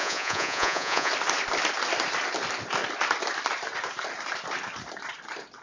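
Audience applauding at the close of a talk, strongest in the first few seconds and tapering off toward the end.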